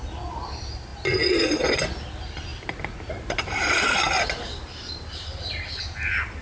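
Damascus steel teapot lid set down onto a stoneware teapot's rim: a short scrape ending in a sharp click about one and a half seconds in, then a second, longer scrape of metal on ceramic as the lid is seated.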